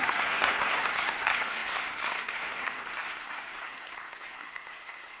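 Audience applauding, the clapping fading away steadily.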